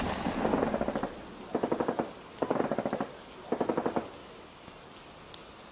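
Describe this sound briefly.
Battle sound with single cracking shots over a low rumble.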